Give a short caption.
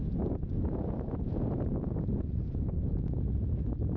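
Strong wind blowing across the microphone: a loud, uneven low rumble with crackling gusts.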